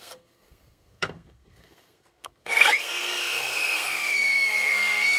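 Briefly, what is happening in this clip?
A few faint handling clicks.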